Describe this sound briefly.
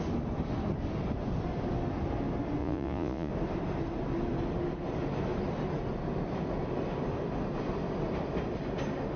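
Vintage New York City subway train running along the track: a steady heavy rumble with a faint whine and a few sharp clicks from the rails.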